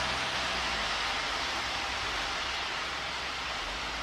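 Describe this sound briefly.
Traffic on a rain-soaked street.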